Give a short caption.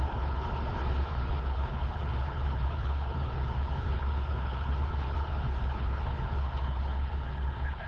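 Rental kart engine running hard on a flying lap, heard onboard with wind noise; the engine note rises and falls through the corners.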